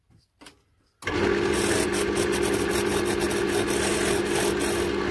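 Wood lathe spinning an oak handle blank while sandpaper is held against it: a steady motor hum under a dense sanding hiss, starting suddenly about a second in. A few faint clicks come before it.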